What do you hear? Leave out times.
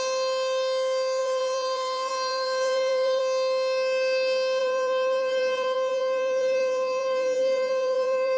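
ASC T-128 rotating civil defense siren sounding a steady alert tone, getting louder and softer in slow swells as the horn turns.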